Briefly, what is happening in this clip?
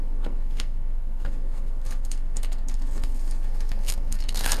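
Trading cards being handled, with light clicks and ticks.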